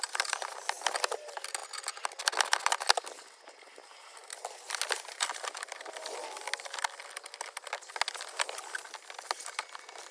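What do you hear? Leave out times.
Sped-up sound of a ratchet and socket working the gateway module's 10 mm bolts and its plug-in harnesses: a fast, raised-pitch run of clicks, rattles and small metallic clatter.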